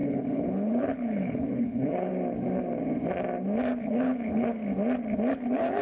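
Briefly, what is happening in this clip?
Maserati GranTurismo MC Stradale's 4.7-litre V8 on its stock exhaust, revved over and over: quick rises and falls in pitch.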